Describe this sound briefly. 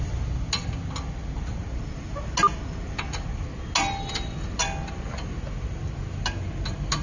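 Scattered sharp metallic clinks and taps of a spanner and other hand tools on a Maruti Celerio's front steering knuckle and brake parts, dismantled to reach a faulty front wheel bearing.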